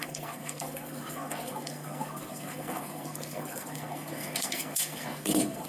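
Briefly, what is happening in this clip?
Hand crimping tool being squeezed onto a distributor-end connector of a copper-core HT lead: faint small ticks and rubbing over a low steady hum.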